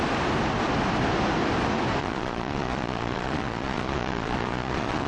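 A large, high-volume waterfall: a whole river plunging about 90 metres from a dam outlet, heard as a loud, steady rush of falling and churning water without a break.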